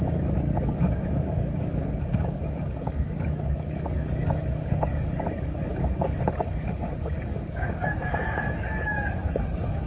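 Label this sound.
rooster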